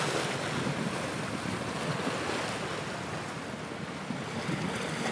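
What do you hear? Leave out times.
Steady wash of wind and sea: wind on the microphone over the rush of waves, with no distinct engine, horn or bird call standing out.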